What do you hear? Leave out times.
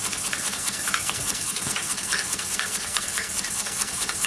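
Homemade single-cylinder model steam engine running fast on live steam at raised pressure: a rapid, even chuffing over a steady hiss.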